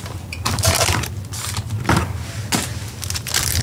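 Foil trading-card pack wrapper being crinkled and torn open by hand: a few short, faint rustles that pick up toward the end.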